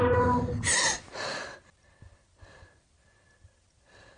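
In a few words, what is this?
gasp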